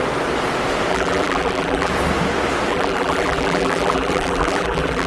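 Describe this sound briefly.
Steady, even hiss with no other clear event: room tone and recording noise.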